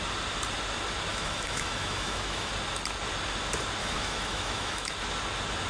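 Computer mouse clicking: a handful of sharp single clicks, with a close pair about one and a half seconds in, over a steady hiss.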